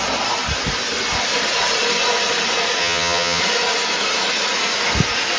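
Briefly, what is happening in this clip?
Steady hiss with a faint hum.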